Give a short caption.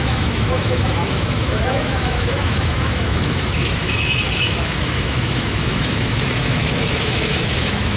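Heavy downpour on a paved street: a steady hiss of rain hitting wet pavement and standing water.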